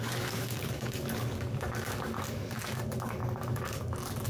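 Plastic bag of chocolate chips crinkling in the hand as the chips are shaken and sprinkled out, an irregular rapid crackle.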